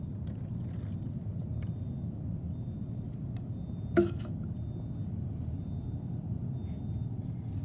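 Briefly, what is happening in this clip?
Milk being poured from a plastic bottle into a shallow plastic dish, faint liquid sounds over a steady low room hum.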